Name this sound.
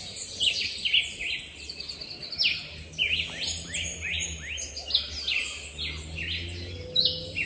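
bird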